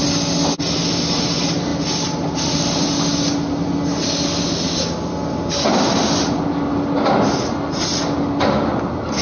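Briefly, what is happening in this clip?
Seibu 2000 series electric train pulling out of the platform, with a steady low hum and repeated short bursts of compressed-air hiss from its brakes.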